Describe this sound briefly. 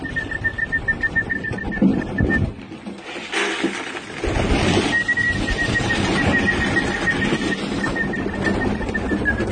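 Pigeons in a loft cooing and feeding at a trough feeder.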